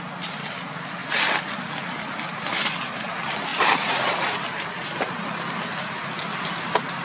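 Steady rushing outdoor background noise, with a few brief rustles in the dry leaf litter and a sharp click near the end.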